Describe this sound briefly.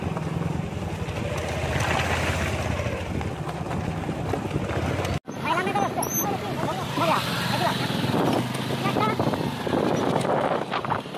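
Small motorcycle engine running steadily at low speed on a rough dirt track.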